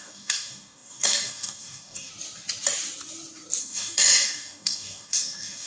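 A metal fork clicking and scraping on a ceramic plate, mixed with close-up chewing and eating sounds: a scattered series of short clicks and scrapes, the loudest about halfway through.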